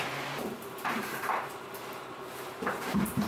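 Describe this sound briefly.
Scattered clinks, taps and scrapes of a cup and tools being handled while refractory cement is poured into a mould.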